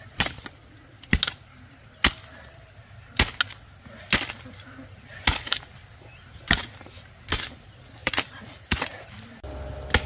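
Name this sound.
hoe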